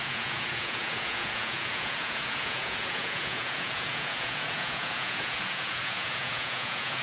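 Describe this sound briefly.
HO-scale model freight train rolling over the layout's track: a steady hissing rumble of wheels on rails.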